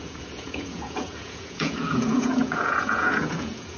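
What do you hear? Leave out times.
Tomato gravy bubbling in a kadhai while a metal ladle stirs it.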